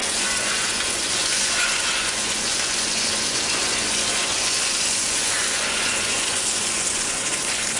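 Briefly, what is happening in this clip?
Venison fillet sizzling steadily as it sears in a frying pan, with a steady low hum underneath.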